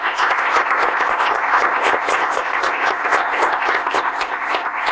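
Audience applauding: many people clapping together, thinning out near the end.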